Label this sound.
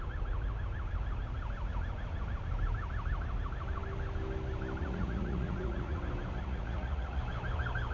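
alarm siren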